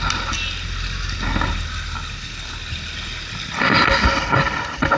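Water lapping against a small boat's hull, with a cluster of knocks and splashes about four seconds in and one sharp knock a second later.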